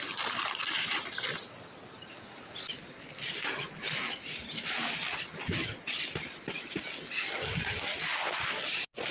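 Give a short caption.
Hands scraping loose compost soil over seed potatoes: faint rustling and crumbling in several short bursts, with a few small clicks.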